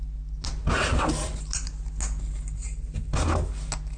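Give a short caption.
Plastic LEGO Technic parts (axles, bushings and wheels) being handled and pushed together: a scatter of sharp clicks and snaps, with short spells of plastic rubbing and scraping.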